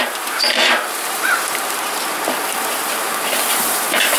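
Smoked sausage sizzling as it is rubbed over a hot charcoal grill grate to grease and clean it before cooking, with a few short scrapes across the bars near the start and near the end.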